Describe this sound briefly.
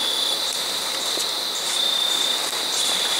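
Evening insect chorus.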